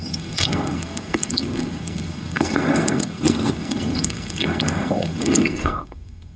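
Chopsticks working a long pork galbi rib through a bowl of spicy cold noodles in broth, gathering the noodles around the meat: close-miked wet squishing and sloshing with sharp clicks, the loudest about half a second in. It stops about five and a half seconds in, leaving a couple of faint ticks.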